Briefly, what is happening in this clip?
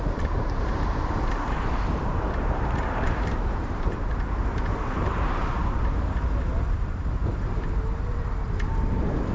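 Steady road and engine noise of a car being driven, with a strong low rumble and a few brief swells of noise as other traffic goes by.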